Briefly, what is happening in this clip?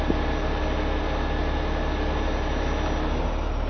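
Heavy 50-ton rotator tow truck's winch running under engine power as the cables are handled after a recovery.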